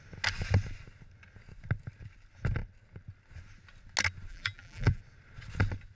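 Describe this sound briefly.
Skis sliding and scraping over snow through a glade, with irregular sharp knocks and clatters as they turn.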